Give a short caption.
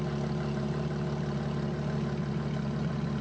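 Ferrari LaFerrari Aperta's naturally aspirated V12 idling steadily, a deep even exhaust note with no revs.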